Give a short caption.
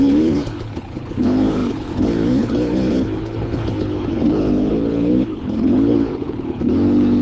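KTM XC 300 two-stroke dirt bike engine, ridden under constantly changing throttle.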